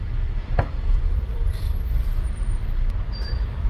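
Low steady background rumble, with one light click about half a second in.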